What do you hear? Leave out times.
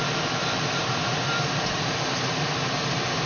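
Hot cooking oil sizzling around a wooden chopstick held in the pot, a test of whether the oil is hot enough for frying.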